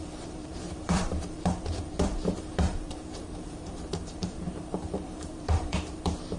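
Bread dough kneaded by hand on a wooden board: soft thumps and slaps as the dough is pressed and turned. Four come about half a second apart starting about half a second in, the first the loudest, then three quicker ones near the end.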